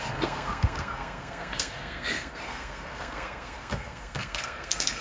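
Scattered light clicks and taps of plastic wargaming miniatures being handled and set down on a tabletop board, with a cluster of them near the end.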